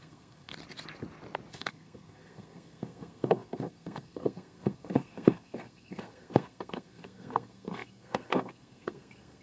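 Hands working the hard plastic fittings around a pedal kayak's drive well: irregular clicks and knocks, several a second, starting about two and a half seconds in.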